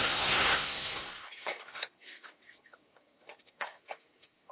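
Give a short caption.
Power drill boring holes through a steel tube, the perforated inner core of a motorcycle exhaust silencer.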